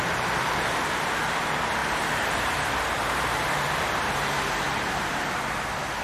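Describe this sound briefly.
Streetcar and road-traffic ambience: a steady low motor hum under a continuous hiss of noise, slowly swelling and easing, with no distinct single event.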